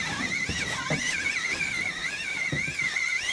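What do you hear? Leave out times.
Spinning reel being cranked to bring in a hooked zander.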